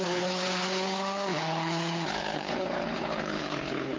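Ford Fiesta R5 rally car's turbocharged 1.6-litre four-cylinder engine running hard. Its pitch holds steady, drops sharply twice about one and a half seconds in, then falls gradually.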